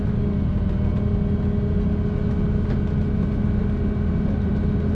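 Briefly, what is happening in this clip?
Steady hum inside the cabin of a large passenger vehicle moving slowly in traffic.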